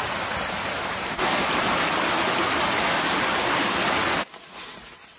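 Water rushing over a small rocky creek cascade, a steady hiss that gets louder about one and a half seconds in and cuts off suddenly near the end.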